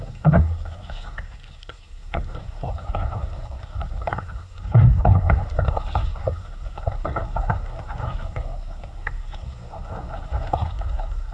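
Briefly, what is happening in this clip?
Kayak paddling: paddle blades dipping, splashing and dripping in the water, with several sudden loud thumps along the way.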